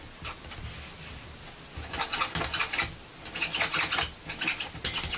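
Alcohol-marker tip rubbing on cardstock in quick short back-and-forth strokes, blending yellow colour into a stamped image. It comes in three scratchy spells of under a second each, starting about two seconds in.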